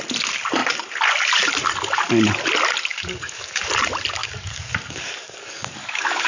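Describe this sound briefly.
Shallow water splashing and sloshing in irregular bursts as someone wades through a mangrove swamp.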